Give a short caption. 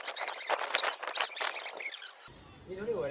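Fast, high-pitched chattering voices, like speech played sped up.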